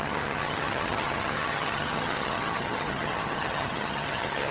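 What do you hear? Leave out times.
Fire truck's diesel engine idling close by, a loud steady running noise.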